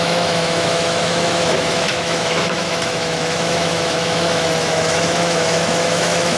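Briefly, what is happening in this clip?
High-reach demolition excavator crushing the concrete of a building's upper floors with its hydraulic jaw: continuous crunching and crackling with scattered sharper knocks over the machine's steady hum and high whine.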